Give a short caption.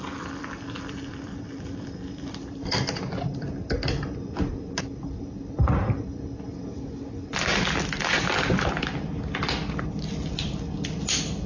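Kitchen handling sounds over a steady low hum.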